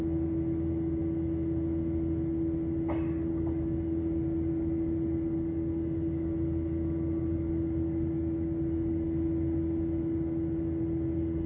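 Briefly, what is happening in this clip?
Cabin noise of a Boeing 737-900 climbing on its CFM56-7B26 turbofan engines, heard from a window seat beside the engine: a loud, steady drone with a strong steady hum.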